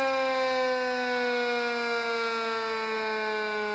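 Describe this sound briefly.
Sentry 10V outdoor warning siren sounding loudly in a wail.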